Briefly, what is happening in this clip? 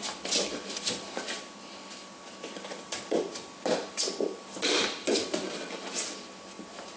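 Flat plastic soccer ball being kicked with a bare foot and bouncing on a hard stone floor, with bare feet slapping the floor, in several short bursts of sharp taps and thuds with pauses between.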